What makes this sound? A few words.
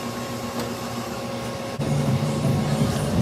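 machine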